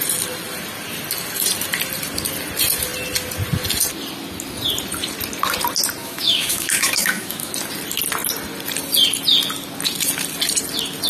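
Lemon juice dripping and trickling into a bowl of spiced pani puri water as a cut lemon is squeezed by hand, in many small plinks and clicks that come thicker from about four seconds in.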